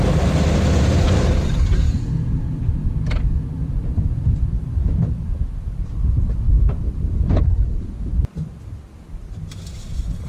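A Chevrolet 6.0 L Vortec V8 running after an oil change and shut off about one and a half seconds in. A low rumble lingers for several seconds, with a few sharp clicks, the loudest about seven seconds in, and a brief scrape near the end.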